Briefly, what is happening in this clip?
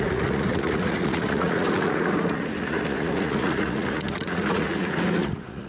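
Mountain bike riding fast down a dirt trail: the plus-size knobby tyres roll and crunch over packed dirt, with wind rushing on the camera microphone.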